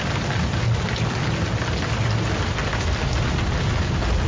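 Steady rain: an even hiss with scattered individual drops standing out.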